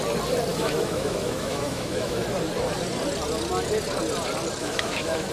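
Crowd chatter: many men talking at once, a steady babble of overlapping voices with no single voice standing out.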